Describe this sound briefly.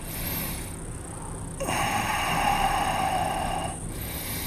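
Slow, audible breathing through the nose of a person holding a yoga pose.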